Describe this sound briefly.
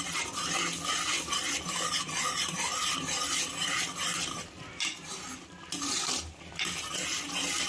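Metal ladle stirring thick urad dal porridge with palm jaggery in an aluminium pressure cooker, scraping and clinking against the pot, with a few brief pauses. The stirring dissolves the jaggery into the cooked dal.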